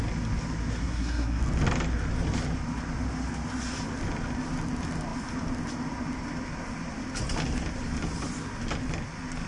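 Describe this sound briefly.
City bus engine running.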